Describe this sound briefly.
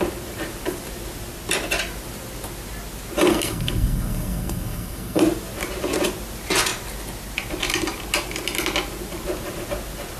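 Irregular small plastic clicks and taps of Lego bricks being picked up and pressed together on a tabletop.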